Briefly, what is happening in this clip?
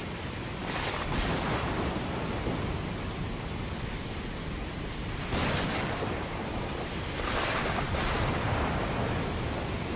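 Thunderstorm ambience over the sea.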